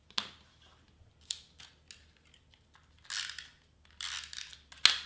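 Stiff glitter cardstock and small craft tools being handled: several small clicks and taps, two rustling scrapes of card about three and four seconds in, and a sharp click near the end, the loudest sound.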